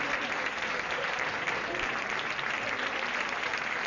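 Audience applauding: a dense, steady clatter of many hands clapping at once.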